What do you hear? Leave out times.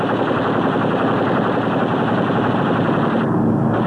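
Continuous rapid machine-gun fire over the steady drone of piston aircraft engines.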